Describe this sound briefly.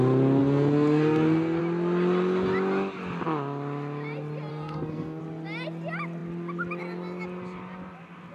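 Renault Clio Sport rally car's engine at full throttle on a stage, its pitch rising through each gear and dropping sharply on gear changes and braking.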